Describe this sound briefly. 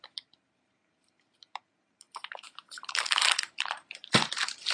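Clear plastic zip-top bag crinkling as it is handled, with a bundle of thin metal bangles inside.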